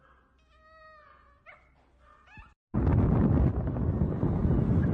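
A cat meowing: one long drawn-out meow, then two short calls. About three seconds in, a loud steady rushing noise suddenly takes over.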